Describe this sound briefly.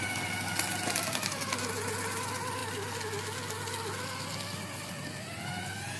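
Electric paper shredder running with a steady motor hum while a box is fed through, its whine sinking and rising again a couple of times as the motor labours on the load, with occasional sharp crackles of the material being cut.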